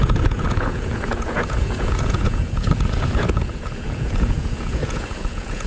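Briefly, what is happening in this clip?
Mountain bike riding on a dirt trail: wind buffeting the microphone and tyre noise, with scattered clatters over bumps.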